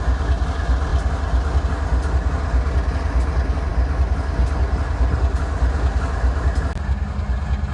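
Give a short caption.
BNSF diesel freight locomotives idling with a steady low hum.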